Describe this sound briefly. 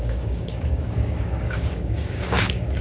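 Fabric travel pouch and its packed contents being handled: short, scattered rasps and rustles of canvas-like fabric, mesh and zip, with a low steady hum underneath.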